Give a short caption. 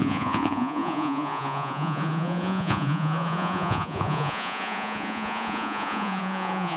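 A series of rally cars, among them BMW 3 Series saloons, driven hard on a tarmac stage. The engines rev up and down repeatedly through gear changes and braking as each car takes a bend, in short clips cut one after another.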